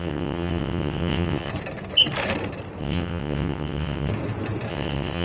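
Inside a moving bus: the engine running with road and rattle noise, the engine note shifting about one and a half seconds in. A short sharp high sound cuts in briefly a little after.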